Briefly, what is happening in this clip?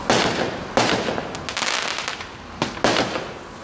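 A 25-shot, 0.8-inch consumer firework cake firing its shots in quick succession.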